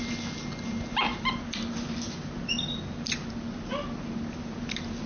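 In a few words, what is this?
monkey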